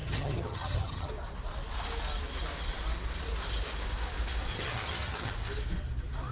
refrath, steinbreche, markplatz, wochenmarkt
wochenmarkt, refrath, gang zwischen ständen, mittags
soundmap nrw - social ambiences - topograpgic field recordings